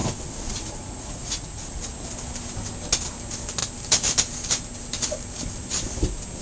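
Five-week-old puppies playing and tussling over a plush toy: scattered light clicks and scuffs from their paws and bodies on the blanket and floor, with a quick run of clicks about four seconds in.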